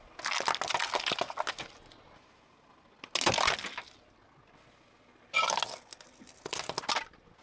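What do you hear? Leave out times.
A car tyre rolling over and crushing small objects one after another.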